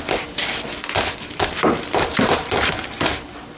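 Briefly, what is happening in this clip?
A metal spoon stirring softened ice cream and crushed Oreo cookies in a metal mixing bowl.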